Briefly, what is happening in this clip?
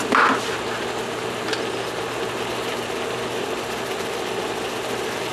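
Ground turkey and onion browning in a skillet with a steady sizzle.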